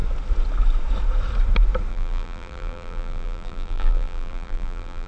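Canoe paddle strokes dipping and splashing in flat water, with a few sharp clicks about two seconds in and again near four seconds. A steady low wind rumble sits on the helmet-mounted microphone.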